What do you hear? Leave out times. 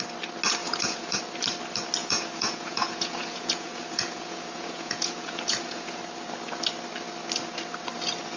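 Close-up eating sounds: a metal fork clinking and scraping in a plastic food container, with chewing and mouth smacks.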